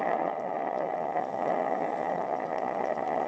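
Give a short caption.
Muffled underwater water noise.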